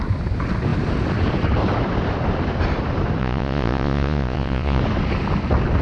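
Wind buffeting the microphone of a skier's action camera while skiing down a piste: a loud, steady, deep rush of wind noise with no letup.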